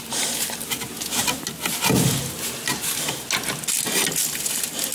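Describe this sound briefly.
Two-week-old Great Pyrenees puppies crawling and shuffling in wood shavings: scattered light rustles, scratches and taps.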